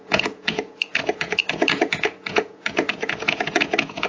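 Keys on a wired computer keyboard pressed in quick succession, a dense run of clicks several a second. The single-board computer makes short noises as the keys are pressed, a sign that it is running and reading the keyboard even though it shows no video.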